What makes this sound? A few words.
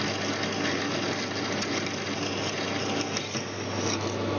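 lathe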